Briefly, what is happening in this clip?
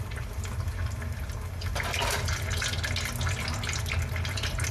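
Pork hock deep-frying in hot oil, its skin fried crisp: a steady sizzle with dense crackling.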